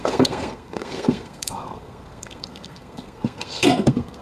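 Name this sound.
eating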